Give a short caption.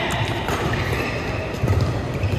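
Badminton rally in a large hall: faint, echoing racket strikes on the shuttlecock.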